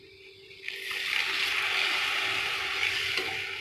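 Ground tomato paste poured into hot oil and fried onions in a kadai, sizzling loudly from about a second in and stirred with a slotted ladle.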